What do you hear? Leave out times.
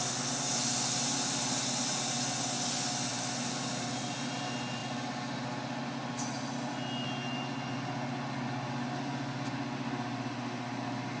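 Metra diesel commuter train standing at the platform, running with a steady hum.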